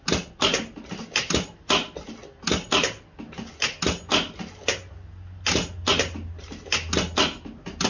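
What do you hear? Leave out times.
Straight-stitch sewing machine sewing short, closely spaced stitches for a buttonhole in stop-start spurts.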